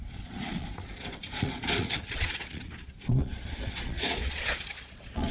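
Rough scraping and crunching as a wooden pole is handled against a cinder-block wall, with one sharp knock a little over three seconds in.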